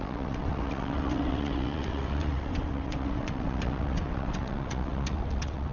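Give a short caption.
Steady street traffic rumble.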